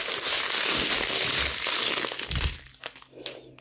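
Plastic bags of diamond painting drills crinkling as they are picked up and handled; the crinkling dies down about two and a half seconds in.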